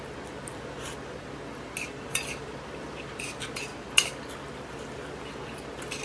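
Metal chopsticks and a spoon clicking and scraping against a ceramic plate as noodles are picked up, a few light scattered clinks with the sharpest about three and a half seconds in, over a steady low hum.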